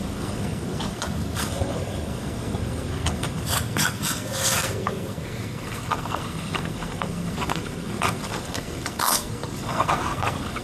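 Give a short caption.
Hand carving gouge cutting into a plywood woodcut block: short, irregular scraping strokes as the blade lifts out slivers of wood, with sharper clicks now and then.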